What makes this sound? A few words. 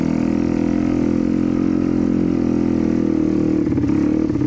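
motorcycle engine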